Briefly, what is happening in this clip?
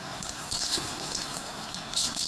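Foil trading card pack wrapper crinkling and crackling in the hands as a pack is picked up and opened.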